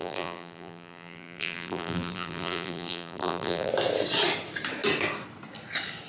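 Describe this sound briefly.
Metal spoons and forks clinking and scraping against ceramic bowls, with slurping as noodle soup is eaten and the broth drunk from the bowl.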